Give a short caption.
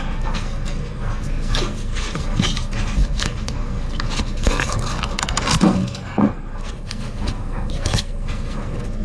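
Black insulation tape being pulled off the roll and wrapped around a refrigerant suction line: scattered crackling and peeling clicks, with a few louder handling bumps, over a steady low hum.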